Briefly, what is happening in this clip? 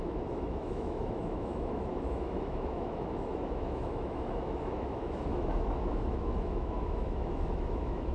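R62A subway car heard from inside while under way.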